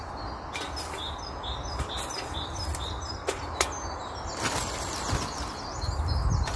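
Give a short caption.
Dry twigs being handled and dropped into a small folding metal wood-burning stove, with irregular clicks and knocks of wood on wood and metal, and a plastic carrier bag rustling.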